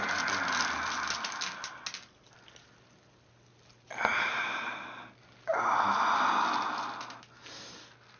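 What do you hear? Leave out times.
Close-miked cereal being crushed in gloved hands and eaten: bursts of crisp crackling and crunching, alternating with wetter squishing of cereal soaked in milk, with short pauses between bursts.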